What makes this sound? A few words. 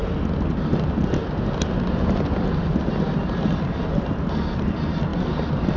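traffic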